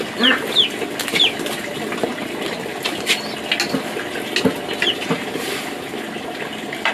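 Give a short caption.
Chickens on a farm, with scattered clucks and short chirps over a steady background and occasional clicks.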